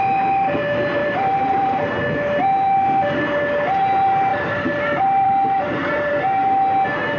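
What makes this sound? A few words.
crossing alarm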